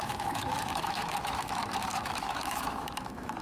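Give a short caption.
Ice cubes clinking and rattling against a clear plastic cup as an iced coffee is stirred with a plastic straw.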